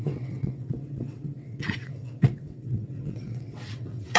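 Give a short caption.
Handling noises of paratha dough being folded and set down on a plastic sheet: soft rustles with a few sharp knocks.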